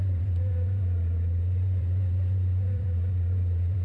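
Truck engine running steadily, a loud, even low drone that does not change.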